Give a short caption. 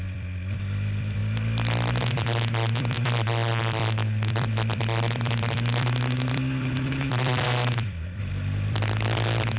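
A racing kart's engine heard onboard at speed.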